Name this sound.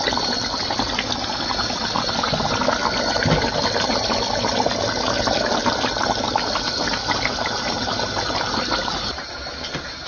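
running water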